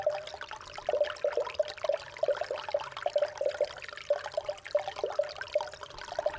Differdange, Luxembourg - Concretion
In the underground mine, water flowing in a concretion makes a strange noise falling in a small hole.